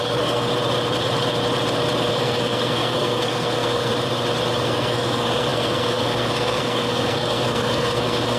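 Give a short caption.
Milling machine running with a freshly sharpened half-inch end mill taking about a 20-thou cut across a metal block: a steady machining noise with a constant hum.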